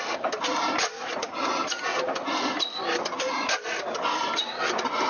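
Fetu-Defize slide-valve stationary gas engine (Deutz patent) running, its valve gear and linkage clicking and clattering in a steady rhythm of about two knocks a second, with short high chirps recurring between them.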